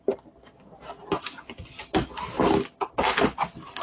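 Heavy cardstock being folded backwards and handled, a series of short, sharp paper rustles and crackles.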